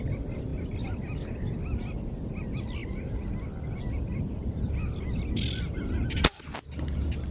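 Small birds chirping over a steady low background noise. About six and a half seconds in comes a single sharp crack, the loudest sound: an air rifle fired at fish in the water.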